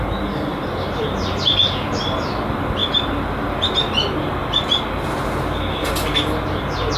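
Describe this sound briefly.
Sparrows chirping.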